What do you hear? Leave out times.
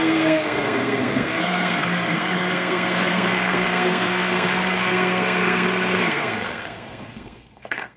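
Countertop blender running, pureeing watermelon chunks.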